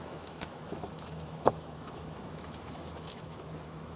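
A few light knocks and taps of a weathered plywood board being shifted and set down on driftwood planks, the sharpest knock a little under two seconds in.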